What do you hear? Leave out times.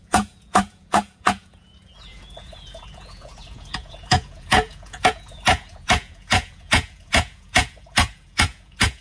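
Hammer driving nails into wooden boards.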